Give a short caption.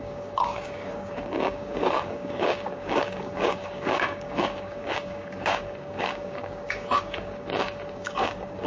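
Close-miked eating: crisp crunching and chewing of spicy oyster salad topped with crispy fried shallots.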